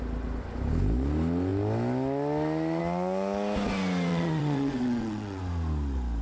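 Mazda RX-8's twin-rotor Renesis rotary engine, through an aftermarket exhaust, revved once from idle for a static exhaust noise test: the pitch climbs smoothly for about three seconds, peaks near the middle, then falls back to idle near the end.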